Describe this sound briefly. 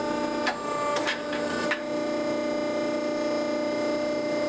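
Hydraulic forging press running with a steady hum as its top tool presses into a block of hot steel.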